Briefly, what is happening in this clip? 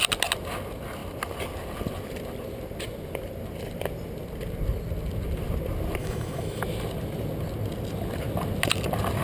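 Walking across the wooden plank deck of a suspension footbridge.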